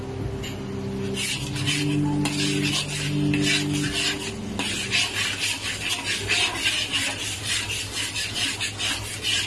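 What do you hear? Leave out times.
Metal fork stirring and scraping sauce in a metal wok.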